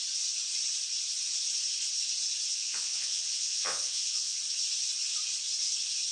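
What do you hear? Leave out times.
Steady high hiss throughout, with a handful of light clicks and knocks from work with kitchenware.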